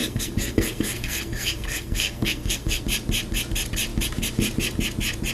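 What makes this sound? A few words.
marker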